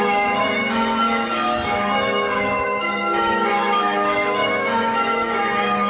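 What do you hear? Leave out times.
Church bells change ringing: tower bells struck one after another in a quick, even succession, each strike ringing on over the next.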